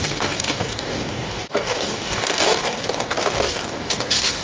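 Dry coconut palm fronds crackling and rustling, with a run of sharp cracks.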